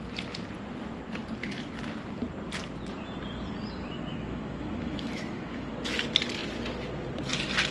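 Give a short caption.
Footsteps crunching over dry leaf litter and debris.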